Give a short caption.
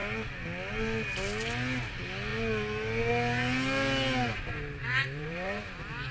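Snowmobile engine revving up and down over and over.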